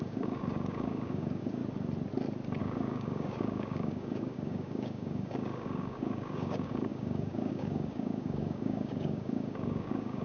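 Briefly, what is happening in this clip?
Mother cat purring steadily and softly while her newborn kittens nurse.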